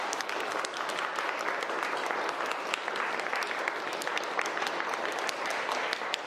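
A classroom of students applauding together, many hands clapping steadily.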